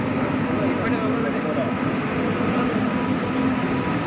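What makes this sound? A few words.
background noise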